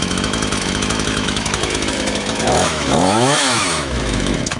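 Warm Titan petrol chainsaw's two-stroke engine starting on a pull of the starter cord without choke, then running, with a brief sharp change in engine pitch and loudness about two and a half seconds in. The sound falls away near the end.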